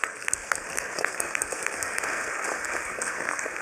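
Audience applause, with one person's hand claps close to the microphone standing out sharply at about four a second for the first two seconds; the applause dies away near the end.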